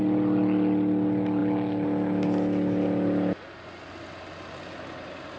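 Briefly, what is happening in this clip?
A land-speed race car's engine running hard at high, steady revs, its pitch sinking slowly.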